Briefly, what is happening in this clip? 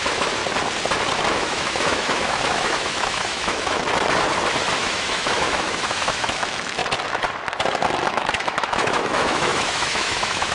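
Aerial fireworks crackling and popping.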